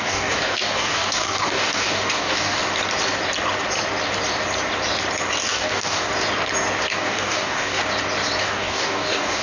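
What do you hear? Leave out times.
Eating sounds of crispy pepper-fried salmon being bitten and chewed, with frequent short crunches and clicks throughout over a steady background hum.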